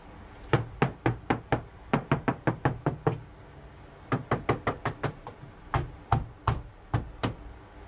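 A hand knocking on a Saturn Vue's rear liftgate trim panel, which is lined with carpet padding as sound deadener. The knocks come in quick runs of several, about four or five a second, with short pauses between runs. The owner hears them as a lot quieter with the padding in place.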